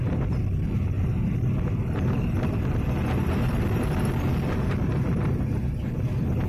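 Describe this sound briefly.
Steady low rumble of a moving bus, engine and tyre noise heard from inside the cabin as it travels along the road.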